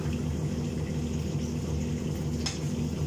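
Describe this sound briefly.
Metal spatula stirring food in a frying pan on a gas stove: scattered clinks and scrapes of the spatula on the pan, over a steady low hum.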